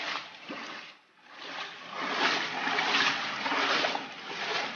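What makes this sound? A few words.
wading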